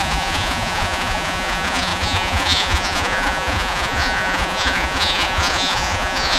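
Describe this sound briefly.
Birds calling, many short chirps and calls scattered throughout, over a low steady rumble.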